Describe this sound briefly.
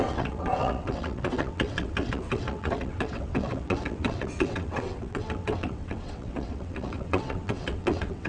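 The exposed mechanism of a Jaguar portable sewing machine being cycled while its moving parts are oiled: its gears and needle-bar linkage give a couple of single clicks.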